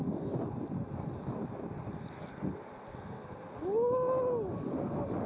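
Wind buffeting the microphone of a moving mountain bike rider, a steady rough rumble. About three and a half seconds in, a short pitched call or tone rises, holds and falls over about a second.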